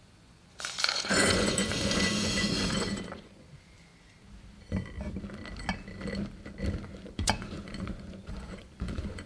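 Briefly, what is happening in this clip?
A glass mixing bowl knocking and clinking as it is set on a saucepan.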